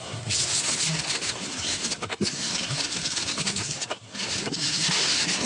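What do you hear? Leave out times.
Hand sanding with P240 sandpaper on a sanding block across a primed car door panel, rubbing back dried acid-etch primer: a scratchy rasping in long back-and-forth runs.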